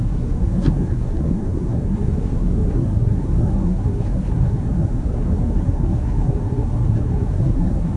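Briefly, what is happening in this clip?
Interior cabin noise of a Volvo XC90 D5 on the move: a steady low rumble of tyres and its four-cylinder twin-turbo diesel at cruising speed.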